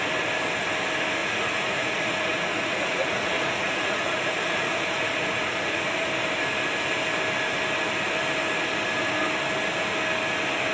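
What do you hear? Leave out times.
Steady rushing noise of a running turbine power unit, with a constant high whine on top that holds one pitch throughout.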